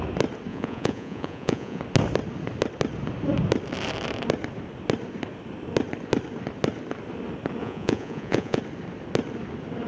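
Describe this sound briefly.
Heart-shaped set of pyrotechnic contour candles (lances) burning.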